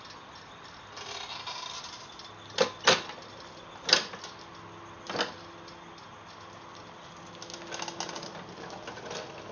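Radio-controlled power wheelchair base driving off under its electric drive motors, with a faint steady motor whine. Four sharp knocks, the loudest sounds, come between about two and a half and five seconds in.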